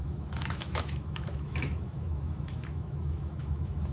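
Plastic disposable piping bag crinkling and crackling in the hands, in irregular clusters of small crackles, over a steady low hum.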